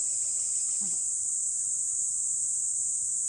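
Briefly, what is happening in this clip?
A loud, steady, high-pitched drone of insects.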